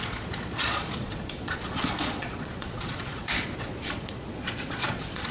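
Plastic clicks and handling of a Transformers Obliberator figure being posed, its plastic arm joints moved and fitted to its plastic battle station. Light ticks throughout, with a sharper click about a second in and the loudest one about three and a half seconds in.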